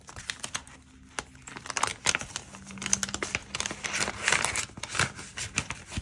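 Paper bills rustling and a clear plastic cash-binder pocket crinkling as a stack of bills is handled and slipped into it, busier and louder from about one and a half seconds in.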